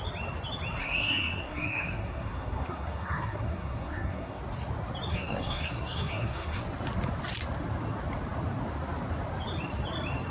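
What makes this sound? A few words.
bird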